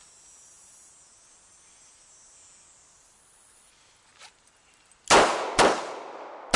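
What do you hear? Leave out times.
Snub-nose .357 revolver fired with .38 Special rounds.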